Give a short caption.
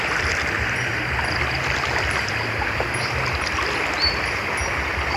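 Shallow, muddy creek water running fast over grass and shallows, a steady rushing and gurgling.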